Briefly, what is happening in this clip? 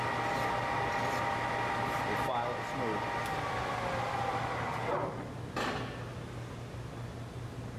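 JET metal lathe's spindle and headstock gearing running with a steady whine.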